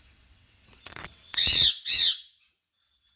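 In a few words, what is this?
parakeet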